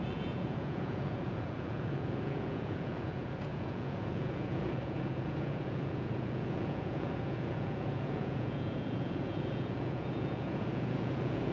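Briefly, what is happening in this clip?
Busy city road traffic: motorbike and car engines running steadily close by, the noise swelling a little now and then.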